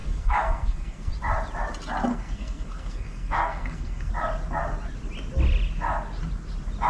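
Short animal calls, about nine of them, each a fraction of a second long and coming roughly once a second, over a steady low rumble.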